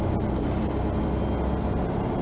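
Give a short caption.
Interior running noise of a Mercedes-Benz O 530 G Citaro articulated bus under way, heard from inside the passenger cabin: steady engine and road noise, the engine note rising and falling with speed.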